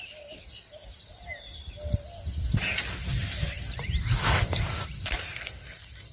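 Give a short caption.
Birds chirping and calling, with short trills.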